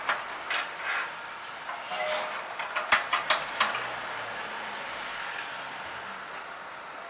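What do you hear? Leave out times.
Steel rods and fittings of a chalk-making machine clinking and knocking together as they are handled during assembly.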